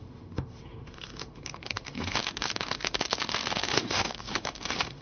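Foil wrapper of a 2022 Bowman Baseball card pack crinkling and tearing as it is opened, a dense crackle that starts about a second in and stops about four and a half seconds in.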